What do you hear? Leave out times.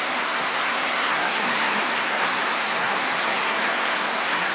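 Steady rush of a fast-flowing river running over riffles.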